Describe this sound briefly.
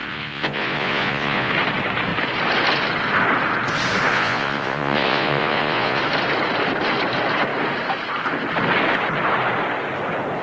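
Volcanic eruption: a continuous loud roar and rumble, broken by repeated sudden explosive blasts.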